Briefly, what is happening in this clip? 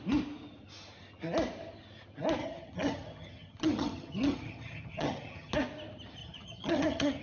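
Boxing gloves punching a padded bag: sharp slapping thuds, about sixteen in all, thrown singly and in quick combinations of two to four.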